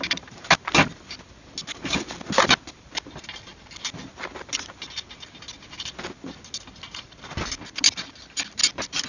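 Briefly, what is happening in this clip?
Loose steel bolts, washers and nuts clinking and rattling as they are handled and fitted to caster-wheel mounts on an engine hoist base. Scattered sharp metal clicks run through it.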